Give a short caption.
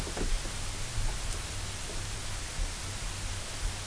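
Wind buffeting the microphone.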